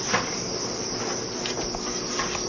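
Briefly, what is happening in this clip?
A few knocks and a light clatter from a thin surfboard template being pulled off a shop rack and carried to the foam blank.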